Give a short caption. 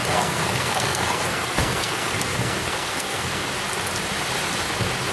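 Torrential rain falling steadily in a thunderstorm downpour, a dense even hiss.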